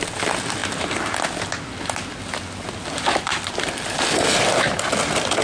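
Nylon chest rig and pouch being handled: fabric rustling with scattered short crinkles and clicks, busiest and loudest about three to five seconds in.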